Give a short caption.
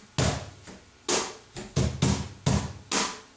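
A cajón played by hand in the slow tientos compás, in a funkier, more rock-like variation. Deep bass strokes are mixed with sharper snare slaps in an uneven, repeating rhythm.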